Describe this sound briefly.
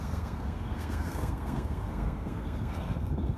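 Road traffic noise from a busy main road: a steady low rumble of passing vehicles.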